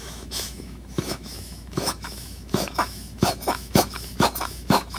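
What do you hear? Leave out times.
Slime-filled Kenner Real Ghostbusters Sludge Bucket toy being pumped by pressing its tongue, forcing air into the slime to blow an Ecto-Plazm bubble.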